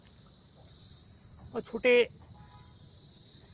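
Steady high-pitched insect chorus, a constant shrill chirring with no breaks.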